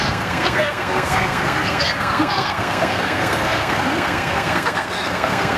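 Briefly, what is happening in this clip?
Semi truck's diesel engine running steadily as it slowly pulls a cabin on a heavy-haul trailer.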